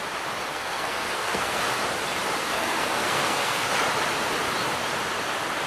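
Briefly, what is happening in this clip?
Gentle sea waves washing onto the shore.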